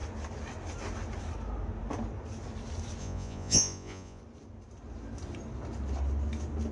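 Lovebird chicks squeaking in the nest with short, high chirps, and one sharp click about three and a half seconds in.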